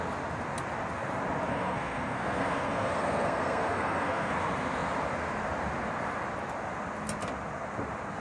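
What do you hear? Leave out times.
Steady road traffic noise, an even rushing hum that swells and eases slowly.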